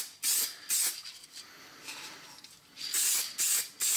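Aerosol spray-paint can spraying in short hissing bursts: three quick bursts in the first second, a pause of about two seconds, then three more bursts near the end.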